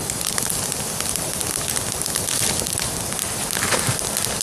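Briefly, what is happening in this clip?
Small campfire of dry sticks crackling, with many sharp irregular pops.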